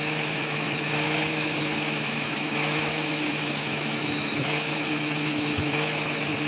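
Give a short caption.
Power tool fitted with an old tile cutting disc, running steadily with a constant hum, sharpening the teeth of a bandsaw blade.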